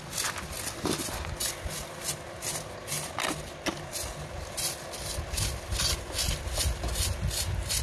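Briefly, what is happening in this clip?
Hoes chopping and scraping through grass and soil: many quick, irregular strikes and scrapes. Low rumbles come and go.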